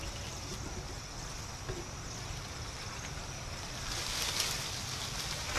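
Outdoor ambience: a low steady rumble with a faint steady high tone, and a brief louder hiss about four seconds in.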